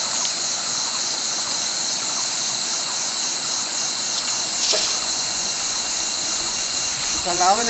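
A steady, high, pulsing insect chorus from the riverside forest. A person's voice calls out briefly near the end.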